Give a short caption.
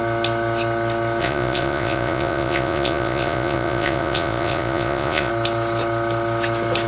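Milking machine running steadily: the vacuum pump's motor hum under the Surge bucket milker, with faint regular ticks.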